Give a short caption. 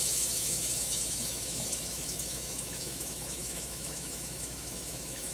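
Battered fish pieces frying in a deep fryer: a steady bright hiss of bubbling oil.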